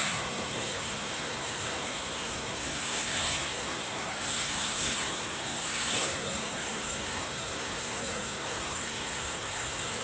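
A steady hiss, with three short bursts of louder, higher hissing noise in the first half.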